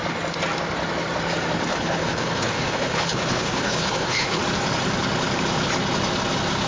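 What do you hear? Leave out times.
Armoured personnel carrier's engine idling steadily, heard from inside the troop compartment, with a few light clicks and knocks of kit.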